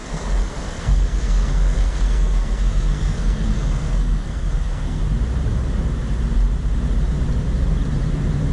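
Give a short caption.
A 2017 Toyota 4Runner TRD Pro driving slowly on a dirt trail, its engine and tyres making a steady low rumble.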